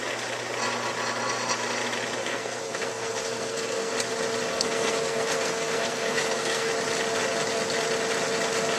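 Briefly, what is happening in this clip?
Delta Rockwell 17-inch drill press running on its slow speed attachment, a Morse-taper twist drill boring slowly through thin aluminium plate.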